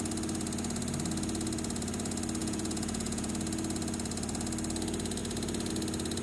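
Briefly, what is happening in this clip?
Common-rail injector test bench running a Denso injector flow test.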